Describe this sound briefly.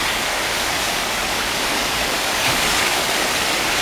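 Small sea waves breaking and washing over a rocky, pebbly shore: a steady surf hiss.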